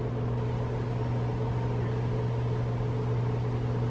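Steady low electrical hum with a faint hiss, unchanging throughout: the room's background noise while no one speaks.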